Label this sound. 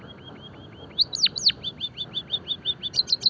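munia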